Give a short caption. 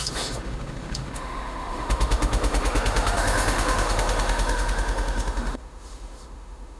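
Truck engine idling, heard from inside the cab: a low steady hum.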